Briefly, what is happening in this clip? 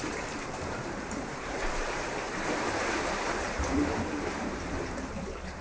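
Surf washing onto a sandy beach: a steady rush of water that swells and eases gently, with a low rumble underneath.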